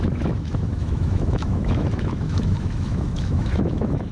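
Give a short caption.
Wind rumbling on a bow-mounted camera microphone over the splash and swish of paddle blades on a surfski being paddled forward, stroke after stroke, with water running along the hull.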